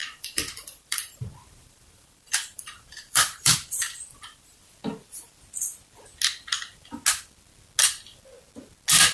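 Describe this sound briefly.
Plastic Lego bricks clicking and snapping together as they are pressed onto a small build, in scattered sharp clicks.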